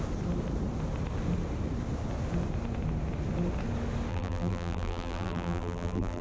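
Steady wind buffeting the camera microphone on a moving Vespa scooter, with the scooter's engine faint under it.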